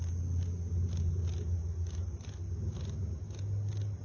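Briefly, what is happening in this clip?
Steady high-pitched insect chorus with irregular dry rasping clicks, over a steady low rumble.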